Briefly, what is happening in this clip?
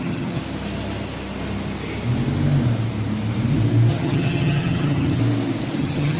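Lamborghini Huracán's V10 engine idling and rolling at walking pace.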